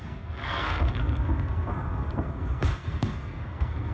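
Fireworks shells bursting overhead: one sharp bang right at the start, then two more about a third of a second apart near the end. A short hiss comes about half a second in, with a steady low rumble under it all.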